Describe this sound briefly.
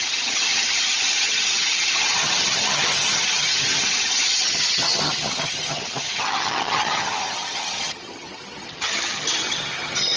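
Steady hiss of shop machinery at a hydraulic press brake.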